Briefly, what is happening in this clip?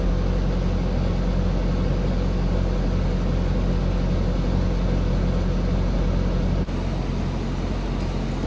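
Heavy diesel engine idling steadily, a low even running sound.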